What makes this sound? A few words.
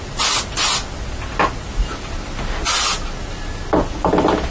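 aerosol spray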